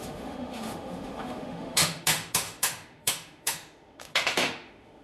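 Hammer striking a steel axle shaft being fitted to a cart frame: about a dozen sharp metallic blows with short ringing tails, starting about one and a half seconds in and ending in a quick cluster of four.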